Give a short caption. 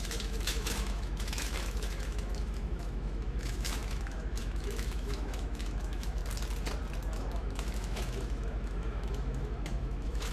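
Foil hockey card pack wrappers crinkling and trading cards being handled, in short, irregular rustles.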